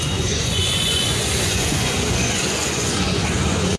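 Steady din of street traffic at a roadside food stall, with faint voices in the background; it cuts off suddenly near the end.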